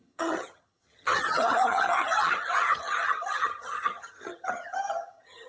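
Laughter: a long fit that starts about a second in, then breaks into shorter chuckles that thin out toward the end.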